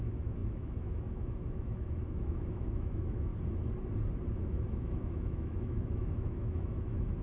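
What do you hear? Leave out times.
Car driving at a steady speed: a constant low rumble of road and engine noise, as heard from inside the cabin.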